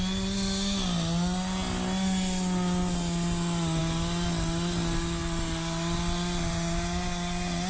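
Two-stroke chainsaw held at high revs, its pitch dipping slightly about half a second in and then staying steady, as it cuts through a felled limb. It stops near the end.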